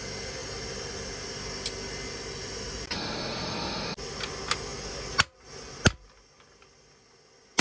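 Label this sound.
hammer on anvil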